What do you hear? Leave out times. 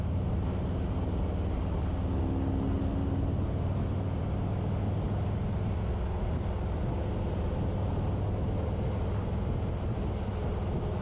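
Harley-Davidson Road King's V-twin engine running steadily at cruising speed, a low rumble mixed with wind and road noise.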